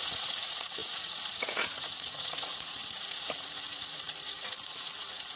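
Chopped onion sizzling steadily in hot oil in an iron kadai, with a few sharp pops.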